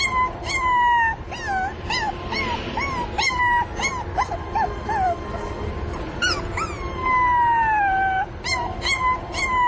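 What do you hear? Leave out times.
A puppy whimpering and crying for its mother: many short, high-pitched cries and yelps.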